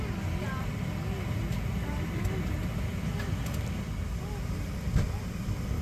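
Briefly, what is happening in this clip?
Steady low rumble inside the cabin of a Boeing 737-700 on the ground, with faint murmuring voices of other passengers.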